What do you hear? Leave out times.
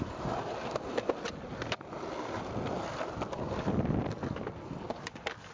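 Skateboards rolling on concrete: the steady rumble of the wheels, broken by sharp clacks and knocks from tail pops, boards hitting the ground and landings.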